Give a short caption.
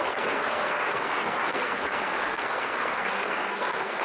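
Applause from many hands, a dense steady clapping that slowly eases down.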